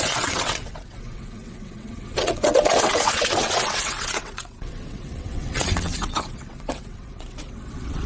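Hard plastic toy airplane cracking and crunching under a rolling car tyre, in three bursts of breaking, over the low rumble of the car.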